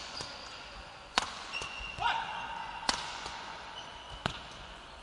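Badminton rally: four sharp racket strikes on the shuttlecock, about one and a half seconds apart, with a brief squeak of court shoes on the floor about two seconds in.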